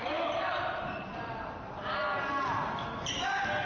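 Basketball game in a gym: sneakers squeaking on the court and the ball bouncing, over the voices of players and spectators calling out.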